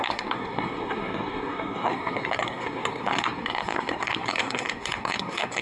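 Shiny ramen seasoning packet crinkling as it is shaken and squeezed to sprinkle the powder over a dry noodle block: a run of small crackles, sparse at first and much busier from about halfway on.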